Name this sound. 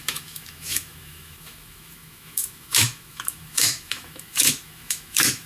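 slime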